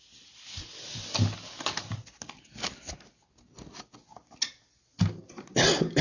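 Handling noise from a phone being handled close to its own microphone: a rustle, then irregular clicks and knocks, loudest near the end.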